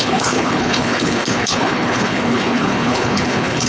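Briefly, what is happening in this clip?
Small crabs being eaten by hand: irregular sharp cracks and clicks of shell being pulled apart and chewed, with wet squishing.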